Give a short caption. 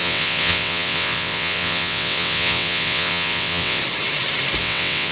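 Beef and red pepper strips sizzling steadily in oil in a hot wok as they are stir-fried with a spatula, with a few faint spatula knocks and a steady low hum beneath.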